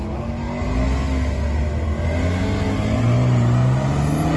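Dodge Ram 2500 pickup's engine revving hard on the start line during a burnout. Its pitch climbs steadily over a couple of seconds, then holds high near the end.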